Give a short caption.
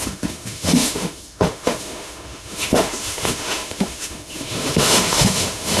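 Cardboard shipping box being pulled open and handled: flaps rustling and scraping, with irregular knocks.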